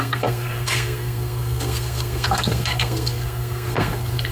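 Small hard parts and cables being picked up and moved on top of an equipment box: a few light clicks and clinks and one louder knock near the end, over a steady low hum.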